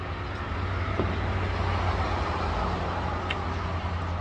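Steady low rumble of road traffic, swelling slightly midway, with a couple of faint clicks.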